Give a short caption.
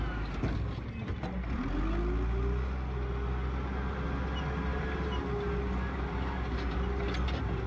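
John Deere 310E backhoe's diesel engine working at high revs.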